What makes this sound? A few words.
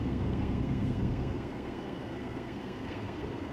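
crane engine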